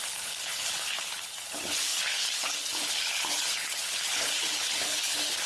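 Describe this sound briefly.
Sliced onions sizzling in hot oil in a kadai, stirred with a wooden spatula. A steady frying hiss runs throughout, with many small crackles and spatula scrapes against the pan.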